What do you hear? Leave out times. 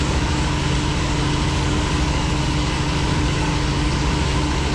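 Helicopter running, a loud unbroken drone with a constant low hum.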